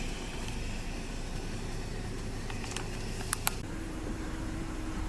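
Steady low rumble of an idling vehicle engine, with a few sharp clicks about three seconds in. Near four seconds the sound changes abruptly and a steady hum joins the engine.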